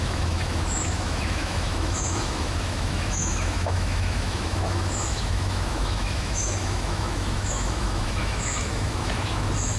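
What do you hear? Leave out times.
Small birds chirping.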